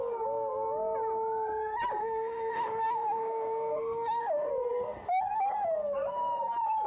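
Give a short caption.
Two dogs howling together in response to a fire truck siren.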